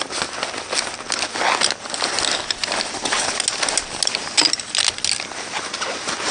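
Zipper of a Helinox nylon stuff sack pulled open with a rising zip, then the nylon rustling and the folded poles of a Helinox camp chair frame clicking and rattling against each other as it is pulled out.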